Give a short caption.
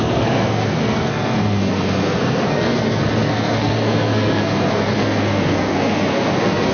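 Steady drone of an Embraer T-27 Tucano turboprop's engine and propeller in flight, with rushing air noise.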